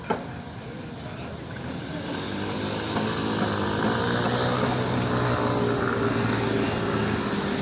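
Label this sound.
engine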